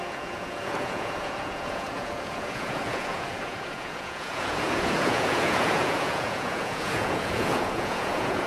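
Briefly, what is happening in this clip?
Ocean surf ambience: waves washing onto a beach.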